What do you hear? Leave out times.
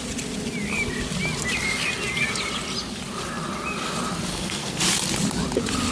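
Small birds chirping on and off while strawberry leaves rustle under the hands.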